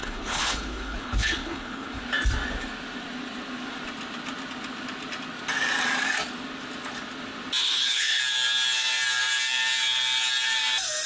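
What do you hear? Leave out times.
A few light clicks and scrapes of sheet steel being scribed and handled.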